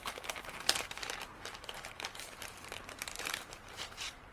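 Clear plastic packet crinkling and crackling in irregular bursts as it is handled and opened by hand.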